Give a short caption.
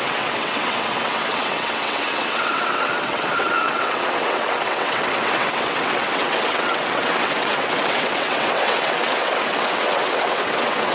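1980 Ford Fiesta SuperSport at speed on a race circuit, heard from on board: a steady rush of wind and road noise.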